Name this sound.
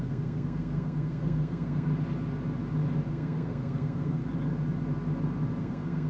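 machine hum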